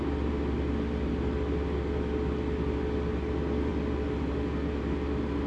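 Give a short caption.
Steady mechanical hum: a low drone with a fainter, higher steady tone over it.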